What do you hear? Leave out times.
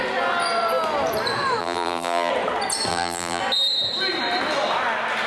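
A basketball bouncing on a hardwood gym floor, with the voices of players and spectators echoing in the gym.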